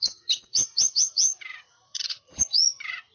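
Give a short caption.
A hill blue flycatcher (tledekan gunung) singing a long run of loud, rapid, high sweet warbling phrases of quick rising and falling notes, with short pauses between phrases.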